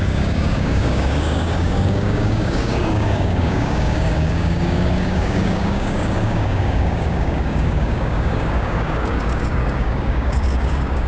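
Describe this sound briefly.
Road traffic passing close by: the engines of heavy vehicles rise and fall in pitch over a steady low rumble.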